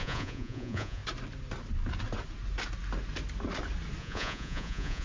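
Footsteps going down wet stone steps: irregular scuffs and taps, one or two a second, over a low rumble.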